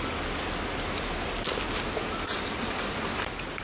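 Steady outdoor background hiss with a faint, short high chirp repeating about once a second. Two sharp rustling crackles come about halfway through, and a short wavering call starts near the end.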